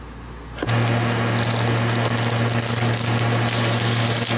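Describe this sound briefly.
Thin plastic protective wrap on a new laptop being handled, crinkling and rustling with many small crackles.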